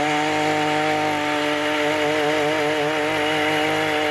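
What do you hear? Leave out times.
Petrol brush cutter engine running at high revs, driving a tiller attachment whose tines churn through soil.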